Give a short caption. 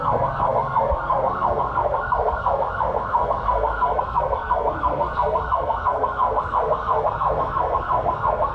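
Emergency vehicle siren in a fast yelp.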